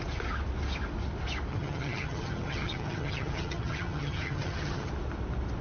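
Shiny nylon puffer jacket rustling and crinkling in short, irregular swishes as the wearer moves her arm and hand against the wet fabric, over a steady low rumble.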